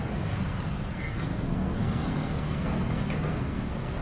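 Congested road traffic: the engines of cars, a dump truck and motorcycles idling and creeping past, with motorcycles going by close, making a steady low rumble.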